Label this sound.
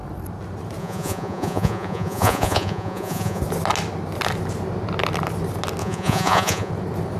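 cardboard box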